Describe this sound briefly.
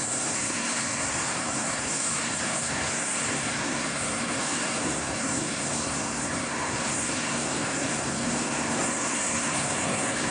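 Radio-controlled scale Hughes 500 model helicopter running on the ground with its rotors turning: a steady mechanical whir with a high whine that slowly climbs in pitch.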